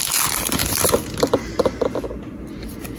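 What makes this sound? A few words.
foil wrapper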